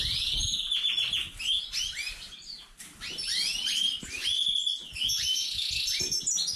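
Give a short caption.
A roomful of caged finches (colour canaries, European goldfinches and Magellanic siskins) chirping and singing over one another without pause, with many quick rising-and-falling calls and fast buzzy trills.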